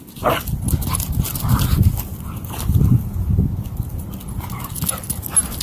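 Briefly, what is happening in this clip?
An Australian cattle dog and a black curly-coated dog play-fighting, with rough low dog noises, panting and scuffling on wood chips.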